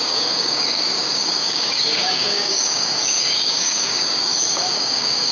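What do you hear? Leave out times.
Steady, high-pitched drone of a forest insect chorus, with short chirps recurring over it and a few faint clicks.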